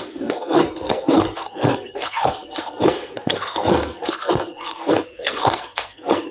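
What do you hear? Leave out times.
A person biting and chewing mouthfuls of crunchy shaved ice, a continuous run of rapid, sharp crunches.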